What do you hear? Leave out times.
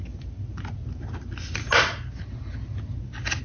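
Trading card handled with thin plastic sleeves and a rigid toploader: faint rustling and light ticks.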